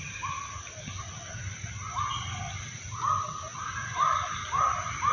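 An animal in the riverside forest calling a series of short, identical notes. They come about two a second and grow louder toward the end.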